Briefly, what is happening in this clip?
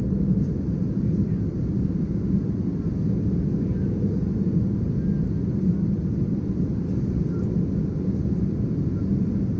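Steady low cabin drone of an Embraer ERJ-190 airliner in flight, heard from a window seat: its General Electric CF34-10E turbofans and the airflow over the fuselage make a rumble with a hum in it that holds even throughout.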